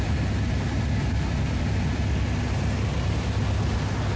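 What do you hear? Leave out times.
Helicopter in cruise flight, heard from inside the cabin: a steady low rotor drone with a thin high turbine whine that comes and goes.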